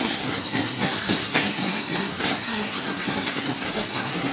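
Shopping trolley with a child's plastic car seat being pushed over a tiled floor, its wheels and wire basket rattling in a continuous clatter.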